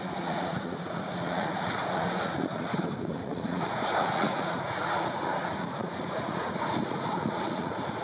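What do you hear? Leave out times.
Jet engines of an Airbus A321-211 airliner (CFM56 turbofans) running as it rolls out along the runway after touchdown, ground spoilers up. It is a steady, loud rush of jet noise.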